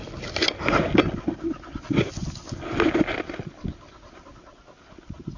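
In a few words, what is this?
dog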